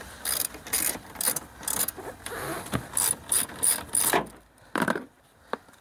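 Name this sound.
ratchet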